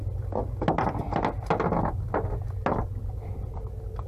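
A fish flopping on a fiberglass boat deck, a quick run of slaps and knocks for a couple of seconds, over a steady low hum.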